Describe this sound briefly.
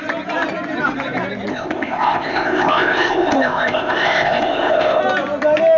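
Several voices talking and calling out over one another on a turf cricket ground.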